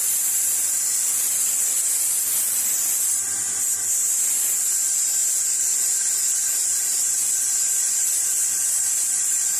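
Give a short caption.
Bench grinder's wire wheel scrubbing rust off a steel pipe wrench part pressed against it, a steady high hiss.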